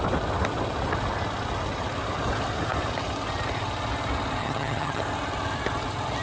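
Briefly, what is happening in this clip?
Steady low rumble of a vehicle in motion, heard from on board, with a few small clicks scattered through it.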